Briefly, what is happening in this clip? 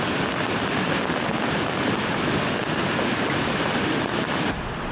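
Steady rain falling, a dense rushing hiss with many small drop hits.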